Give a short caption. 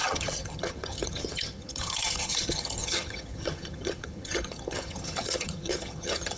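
Close-up chewing and crunching of boiled pig ears and fresh greens, heard as irregular crisp crunches and clicks from the chewy ear cartilage. The louder bites come in clusters at several points, with quieter chewing in between.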